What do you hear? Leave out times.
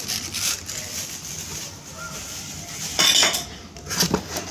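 Hands handling a cardboard box and the plastic bulb holder fitted in it.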